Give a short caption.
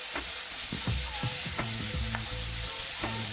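Sliced beef brisket, onion and carrot sizzling as they are stir-fried in a frying pan, with a spatula scraping and tossing them.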